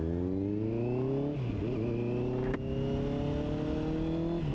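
Honda CBR650R's inline-four engine accelerating hard, its pitch climbing through one gear, dropping at an upshift about one and a half seconds in, then climbing steadily through the next gear until another upshift near the end.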